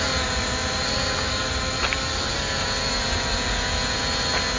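DJ1 foldable quadcopter drone hovering, its four propellers and motors giving a steady whine that holds an even pitch.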